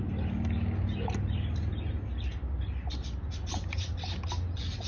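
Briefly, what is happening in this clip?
Small birds chirping in short, rapid notes over a steady low hum.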